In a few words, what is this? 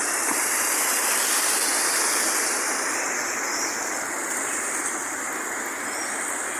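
running water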